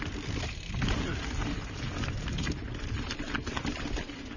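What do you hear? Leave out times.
Mountain bike riding fast over a rocky dirt trail, heard from a camera mounted on the bike: a steady low rumble of tyres and wind, with frequent rattles and clacks as the bike hits rocks and roots.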